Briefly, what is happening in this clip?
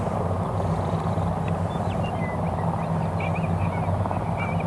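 Many short bird chirps scattered over a steady low hum.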